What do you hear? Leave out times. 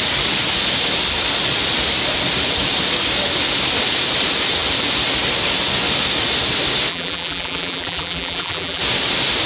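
Waterfall pouring steadily over a rock ledge into a shallow pool: an even, unbroken rush of falling water with a bright hiss and no other sounds.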